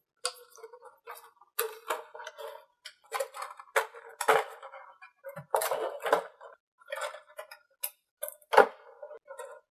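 Stiff clear plastic blister trays being handled and set down on a table: irregular crinkles, clicks and taps of the plastic.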